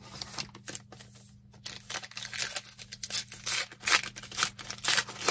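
Topps Turbo Attax F1 trading cards being handled and sorted: a run of quick, irregular rustles, flicks and crinkles of card stock. They get busier and louder from about one and a half seconds in.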